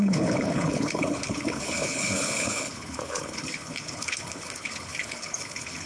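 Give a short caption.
Scuba diver breathing through a regulator underwater.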